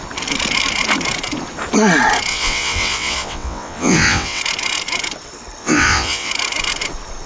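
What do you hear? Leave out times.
Fishing reel being wound in short spurts, its gears whirring and clicking, as line is taken in to feel for a bite.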